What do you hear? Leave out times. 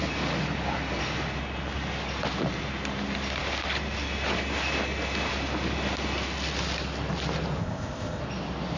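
Footsteps and rustling in dry leaf litter, with scattered sharp snaps and clicks, as a person walks up and settles into a hammock, over a steady low background hum.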